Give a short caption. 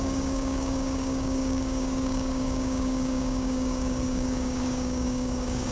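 Kawasaki Ninja sport bike engine running at steady high revs while cruising at highway speed, under constant wind rush.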